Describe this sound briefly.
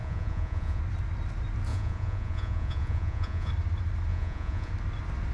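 CSX freight train passing.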